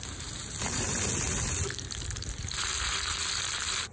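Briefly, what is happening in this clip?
Raw bacon strips sizzling as they are laid on a hot flat-top griddle.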